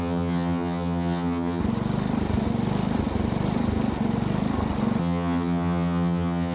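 Garden tractor's gasoline engine running steadily, just started.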